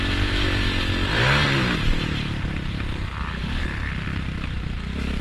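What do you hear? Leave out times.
Motocross bike engine heard from the rider's helmet camera while racing, revving hard up the gears and dropping off again and again for corners and jumps.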